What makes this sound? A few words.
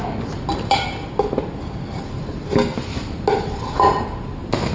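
tools handling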